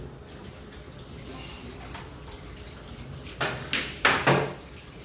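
Pool cue striking the cue ball on a small pool table, with balls clacking together: about four sharp knocks in under a second, a little past halfway through.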